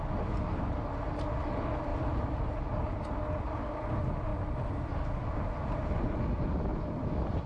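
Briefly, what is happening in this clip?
Wind rushing over a GoPro's microphone and bicycle tyres rolling along a pathway while riding an e-bike: a steady low rumble with a few faint clicks.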